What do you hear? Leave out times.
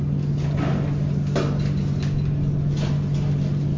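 African grey parrot climbing about its cage and chewing on its toys: scattered small clicks, taps and scratches of beak and feet, over a steady low hum.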